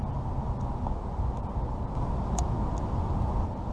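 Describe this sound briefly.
Steady low outdoor rumble, with a few faint clicks from a caulking gun being squeezed.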